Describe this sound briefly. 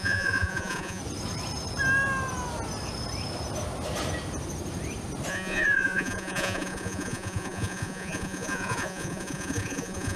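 A cat meowing faintly: a string of short meows that fall in pitch, about nine in all.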